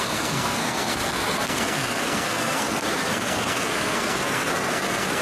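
Steady, even rushing noise.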